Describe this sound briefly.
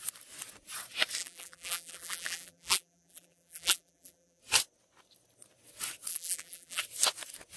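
Hands squeezing, stretching and kneading glossy slime.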